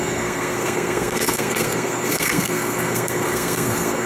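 A paper instruction sheet being handled and set aside: a few soft rustles and clicks about one and a half to two and a half seconds in, over a faint steady hum.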